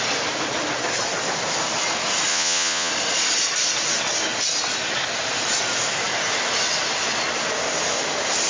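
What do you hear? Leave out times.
Double-stack intermodal freight train's well cars rolling past close by: a steady rumble and rattle of steel wheels on the rails, with clicks over rail joints and, now and then, a thin high wheel squeal.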